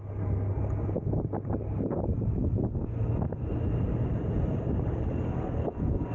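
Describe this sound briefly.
Suzuki Burgman 650 maxi-scooter's parallel-twin engine running while riding at low speed, with wind noise on the microphone.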